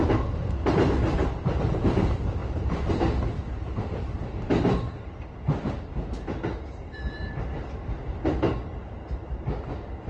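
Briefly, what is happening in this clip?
JR E233-1000 series electric train heard from the front cab: a steady multi-tone whine from the traction motors over the low rumble of the wheels on rail.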